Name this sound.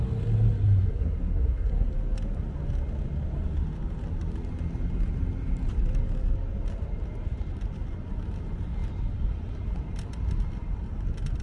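road traffic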